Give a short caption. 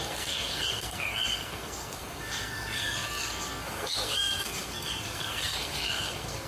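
Wild birds chirping and calling.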